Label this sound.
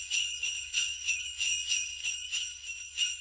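sleigh bells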